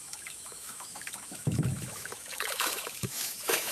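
A wooden canoe being poled through swamp water. About one and a half seconds in there is a sudden dull low thump, then water splashing and swishing with a few sharp knocks.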